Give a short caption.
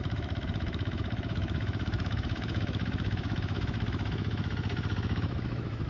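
A Kubota two-wheel walking tractor's single-cylinder diesel engine runs steadily as it pulls a boom sprayer through the paddy.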